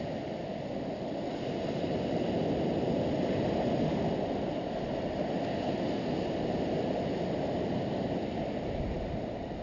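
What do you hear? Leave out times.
Surf on the beach.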